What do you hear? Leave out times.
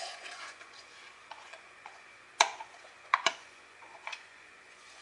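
Scattered sharp clinks and taps of utensils against a stainless steel mixing bowl.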